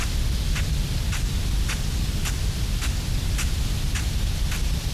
Malton, UK - crop irrigation ... potatoes ...
crop irrigation ... potatoes ... dpa 4060s clipped to bag to zoom h5 ... unattended time edited extended recording ... bird calls ... from ... yellow wagtail ... wood pigeon ... pheasant ... wren ...